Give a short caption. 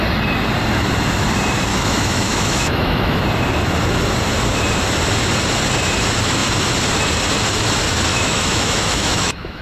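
Waterfall rushing: a loud, steady sound of falling water.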